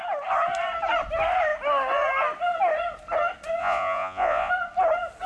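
A pack of beagles baying on a rabbit's scent trail, several hounds calling at once in overlapping, continuous cries.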